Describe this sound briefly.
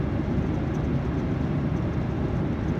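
Steady low rumble of cabin noise inside a Boeing 737-800 airliner, from its CFM56-7B engines and the air around the fuselage.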